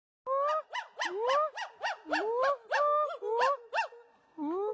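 Male hoolock gibbon calling: after a brief silence, a fast run of loud whooping notes, about two to three a second, each sliding up in pitch and some rising and falling sharply, with one short break near the end.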